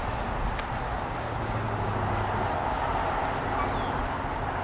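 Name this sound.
ambient noise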